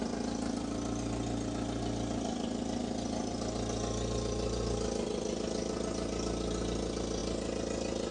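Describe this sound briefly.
UAZ 452 Bukhanka's four-cylinder petrol engine idling with healthy oil pressure, an engine the owner judges healthy after a good compression test.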